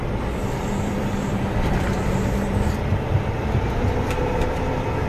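John Deere 9620R tractor's diesel engine running steadily under way, heard from inside the cab, with a low hum that drops away about two and a half seconds in.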